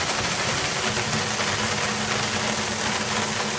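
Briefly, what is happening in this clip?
Hail falling steadily, small hailstones hitting stone paving in a dense, even hiss.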